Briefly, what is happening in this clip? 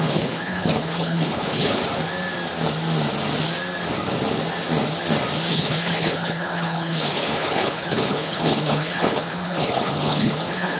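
Gardena grass trimmer running steadily while cutting grass.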